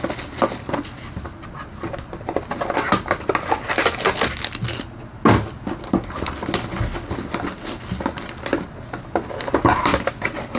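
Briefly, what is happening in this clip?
Clear plastic shrink wrap being crumpled and torn off sealed boxes of trading cards: an on-and-off crinkling with scattered sharp knocks and clicks as the cardboard boxes are handled.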